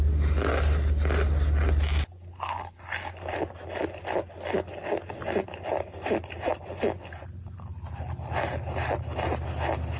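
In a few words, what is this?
cornstarch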